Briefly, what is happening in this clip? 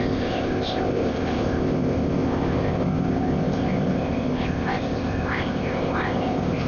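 Inside a 2009 New Flyer D40LFR city bus, its Cummins ISL diesel engine idling with a steady low hum while the bus stands still.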